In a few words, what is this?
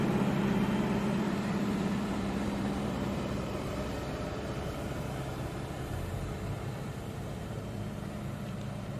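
reversing alarm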